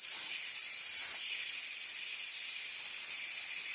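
Electric pressure cooker venting steam through its pressure-limiting valve in a quick release: a steady loud hiss that drops somewhat in level just after the start.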